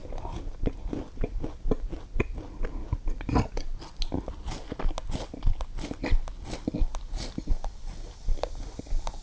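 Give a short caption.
Biting and chewing a crunchy round sandwich biscuit.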